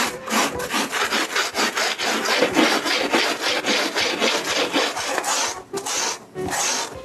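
Small Surform rasp shaving pink extruded foam board in quick, even strokes, several a second. It is the final contouring of the scenery.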